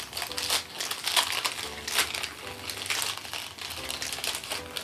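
Crinkly pink wrapping being pulled off and crumpled by hand, with a quick, irregular run of crackles.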